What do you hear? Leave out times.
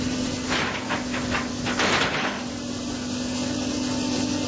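Case CX225SR hydraulic excavator running, its Isuzu diesel engine holding a steady hum.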